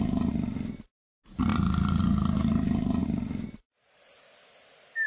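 A big cat roaring twice, deep and rough, each roar about two seconds long and cut off abruptly. In the last second, a few high bird chirps over a faint hiss.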